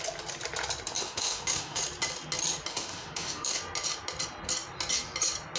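Wire whisk tapping and scraping against a ceramic bowl and a metal saucepan as lemon cream mixture is scraped from the bowl into the pan: light, quick clicks, about four a second.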